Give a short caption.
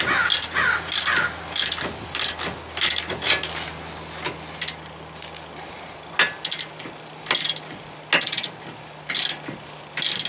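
Ratchet wrench clicking as it turns a stud installer nut, drawing a new wheel stud into the hub.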